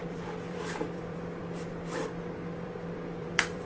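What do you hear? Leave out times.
Hands handling disc-set packaging, cardboard and wooden season cases, giving a few sharp clicks and taps.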